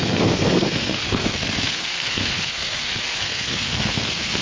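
Jets of a pavement fountain splashing: a steady hiss of falling water.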